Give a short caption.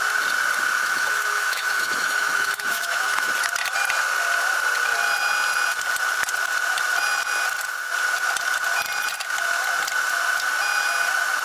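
MIG welding arc laying one long continuous bead on the steel slam plate under the frame.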